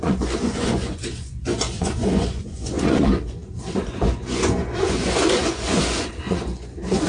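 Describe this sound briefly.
A monitor's cardboard box and its packing being handled and turned over: irregular rustling and scraping broken by scattered knocks and bumps.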